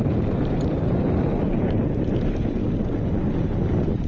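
Steady, loud wind noise on a bike-mounted camera's microphone, over the rumble of mountain-bike tyres rolling down a loose, rocky dirt trail.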